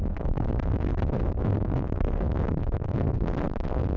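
Strong wind buffeting a camera microphone: a loud, continuous low rumble with constant crackling gusts.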